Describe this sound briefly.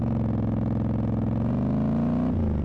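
Triumph Scrambler 1200 XC's 1200 cc parallel-twin engine heard from the rider's seat.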